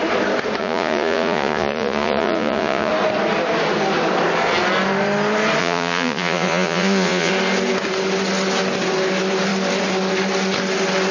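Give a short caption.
Formula Regional single-seater race car engines running hard on the circuit.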